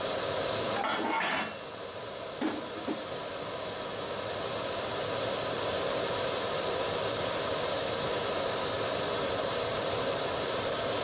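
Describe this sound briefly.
Canister gas stove burner hissing steadily under an aluminium mess kit pot of water being brought to the boil.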